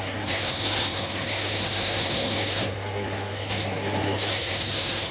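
Paint spray gun hissing as it sprays, its hiss stopping three times for under a second each as the trigger is let go, over a steady low hum.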